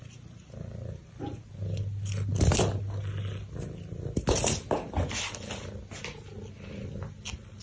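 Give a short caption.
Domestic cat purring, a low steady rumble.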